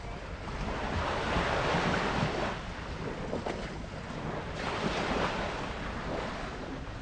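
Sea water washing in swells that come and go every two or three seconds, with wind rumbling on the microphone.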